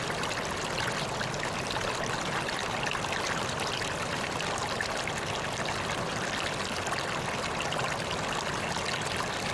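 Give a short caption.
Steady trickling and splashing of water in an aquarium, continuous with many small ticks and splashes.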